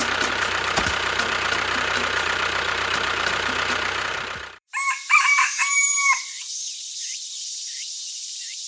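A small motor running with a steady hum for about five seconds, cutting off abruptly; then a rooster crows once, briefly, followed by faint short chirps repeating about twice a second.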